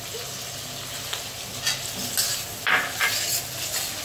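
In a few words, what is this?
frying pan stirring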